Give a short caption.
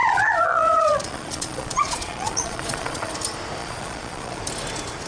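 A dog whining.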